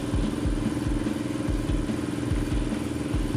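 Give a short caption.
A machine running steadily.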